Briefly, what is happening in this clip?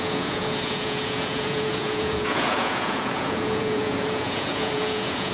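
Steady running noise of a stainless-steel food-processing production line: a broad hiss with a faint hum that comes and goes.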